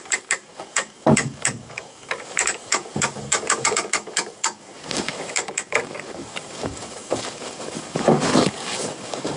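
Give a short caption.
Hand-cranked winch on a log hoist ratcheting.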